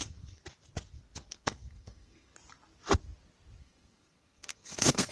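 Irregular crunching, rustling and knocking of footsteps and movement through dry forest leaf litter and undergrowth, with the handheld camera knocked about. One heavier thud comes about two and a half seconds in, then a louder, dense burst of rustling and cracking near the end.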